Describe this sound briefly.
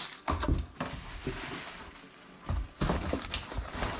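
Plastic wrapping crinkling and a cardboard box rustling as a bagged firework shell is handled and the next one is lifted out of the box.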